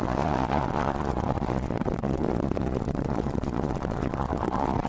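Wind rushing and buffeting over the microphone, with road and tyre noise from a car travelling along a highway, steady throughout.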